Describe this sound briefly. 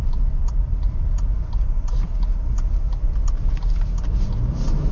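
A Toyota Fortuner 2.7 petrol SUV being driven, with a steady low road and tyre rumble throughout.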